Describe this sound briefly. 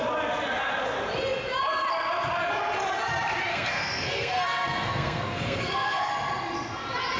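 Basketballs bouncing on a hardwood gym floor, with players and spectators shouting and calling out in an echoing hall.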